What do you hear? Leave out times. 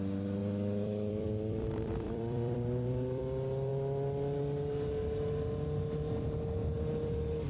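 2024 Kawasaki ZX-6R's inline-four engine running under way.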